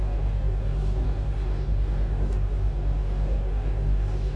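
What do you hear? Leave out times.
A steady low hum that does not change.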